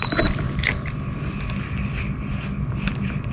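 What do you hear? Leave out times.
Fishing cast and retrieve with a spinning reel.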